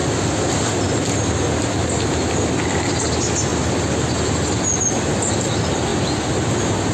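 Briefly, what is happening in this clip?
Steady outdoor background noise with faint, short high bird chirps scattered through it now and then.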